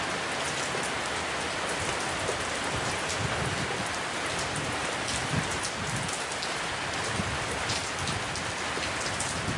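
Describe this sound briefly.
Steady rain falling, an even hiss with close raindrops ticking sharply here and there.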